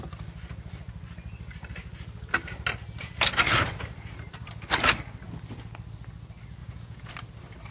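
A person pushing through a fence of rough wooden stakes: scattered clicks and brushing, with two louder rustling scrapes about three and four and a half seconds in.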